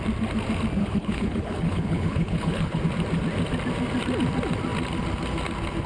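Motorcycle engine running at road speed under steady wind noise on a bike-mounted camera, its note pulsing evenly.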